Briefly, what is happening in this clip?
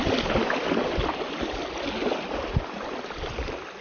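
Wind buffeting the microphone in irregular low gusts over a steady wash of sea water.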